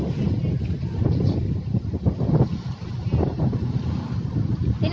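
Wind buffeting the microphone over a low, steady rush of water as a high-speed passenger ferry speeds past offshore. A voice breaks in near the end.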